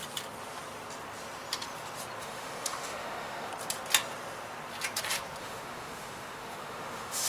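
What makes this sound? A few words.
solar panel stand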